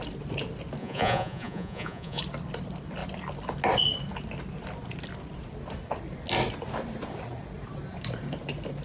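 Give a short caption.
Eating at a table.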